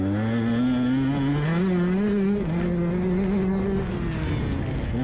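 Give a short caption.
Tuned Husqvarna 125 cc two-stroke dirt bike engine being ridden hard, revs climbing and dropping over and over with throttle and gear changes.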